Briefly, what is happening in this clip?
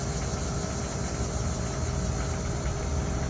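Steady outdoor background: a high, even insect chorus over a low mechanical hum.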